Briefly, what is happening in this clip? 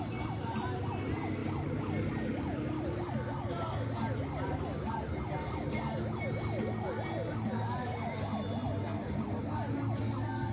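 Several sirens sounding at once in rapid up-and-down sweeps that overlap one another, over the steady running of motorcycle and tricycle engines.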